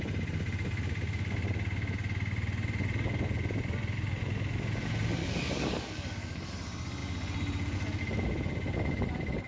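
Auto-rickshaw engine running steadily as it drives along a street, a low hum with a faint steady whine above it. About halfway there is a brief rushing noise, after which the engine runs a little quieter.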